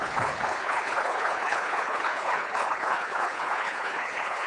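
Studio audience applauding: steady clapping that starts at once and carries on without a break.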